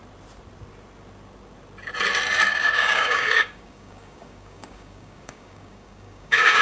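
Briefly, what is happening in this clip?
Metal burner of a Mamod Minor 1 toy steam engine scraped across the tabletop, with a grating squeal.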